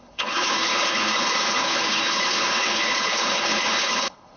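Chevy 305 V8 marine engine cranked over on its starter motor for a compression test, with the gauge on a cylinder that then reads only about 30 psi. The cranking starts abruptly about half a second in, runs steadily for about four seconds and cuts off suddenly.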